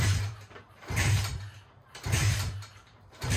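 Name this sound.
pit bike engine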